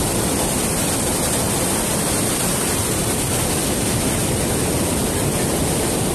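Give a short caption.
Ocean surf breaking among rocks and washing up a sandy beach.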